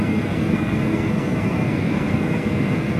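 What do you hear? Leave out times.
Steady in-flight cabin noise of a Boeing 737 airliner: the even drone of the jet engines and airflow heard inside the cabin, with a thin steady whine above it.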